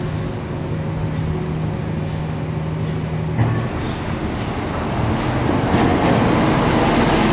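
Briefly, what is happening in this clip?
City bus running close by in street traffic: a steady engine hum.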